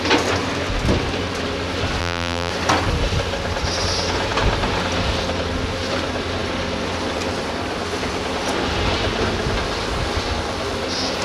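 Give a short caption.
Diesel engines of hydraulic crawler excavators, a Doosan among them, running steadily under load, with sharp metallic clanks and knocks from the buckets and from earth and rock dropping into dump truck beds.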